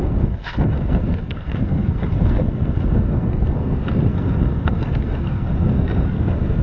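Dog sled runners scraping and rumbling steadily over packed snow as a team of Siberian huskies pulls the sled, with wind noise on the microphone.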